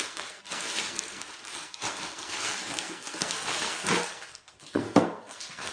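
Clear plastic wrapping crinkling and rustling as a cardboard box is pulled out of it, with a few knocks near the end.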